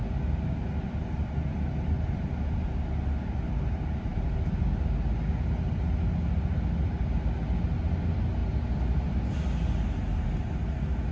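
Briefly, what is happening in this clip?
Double-decker bus engine idling while the bus stands at a stop, a steady low rumble with a hum heard from the upper deck.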